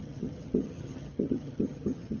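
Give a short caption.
Felt-tip marker writing on a whiteboard.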